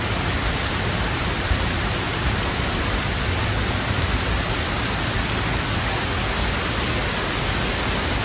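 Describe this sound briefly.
Heavy rain pouring steadily onto grass, leaves and wet pavement, a dense even hiss.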